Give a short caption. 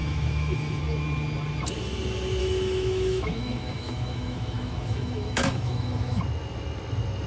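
Zortrax M200 3D printer running, its stepper motors whining at steady pitches that shift as the print head changes moves, over a low fan hum.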